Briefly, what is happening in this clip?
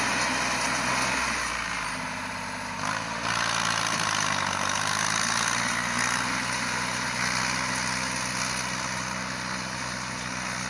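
Yanmar YM3000 tractor's three-cylinder Yanmar 3T84 diesel engine running steadily while it pulls a round straw baler.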